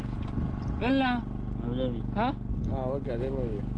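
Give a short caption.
A small engine on the fishing boat running at a steady idle, a constant low hum throughout. Men's voices call out briefly now and then over it.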